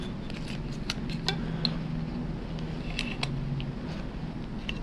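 Light, irregular clicks and ticks of a mending loom's wire hooks and frame being handled and worked loose from the threads, over a low steady hum.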